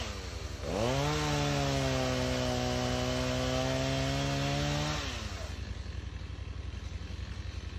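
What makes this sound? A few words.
engine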